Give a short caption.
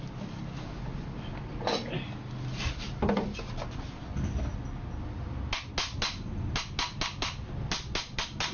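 Repeated light tapping on the metal end cover of an air-cooler fan motor, knocked all around its rim so the cover seats flush onto the motor body after the shaft bearings were cleaned and oiled.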